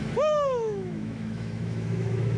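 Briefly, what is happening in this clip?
Street traffic: a motor vehicle engine running steadily.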